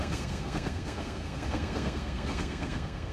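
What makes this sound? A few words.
freight train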